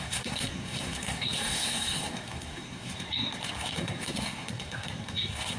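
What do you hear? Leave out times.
Glossy plastic gift ribbon rustling and crinkling faintly as fingers fold and tuck it, with scattered light clicks and taps from the handling.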